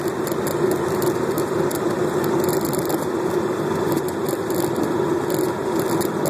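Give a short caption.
Steady engine and road noise heard from inside the cab of a car driving slowly.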